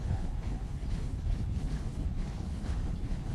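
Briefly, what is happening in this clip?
Wind buffeting the microphone on a small boat out on the water, a steady low rumble.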